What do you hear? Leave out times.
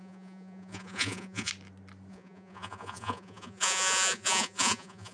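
Workshop handling sounds while motorcycle parts are taken off and fitted: knocks, clicks and scrapes of plastic and metal parts, with three short bursts of a power tool.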